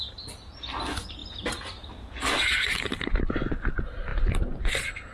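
Handling noise: a run of clicks, crackles and knocks starting about two seconds in, with low thumps as the camera is picked up and moved.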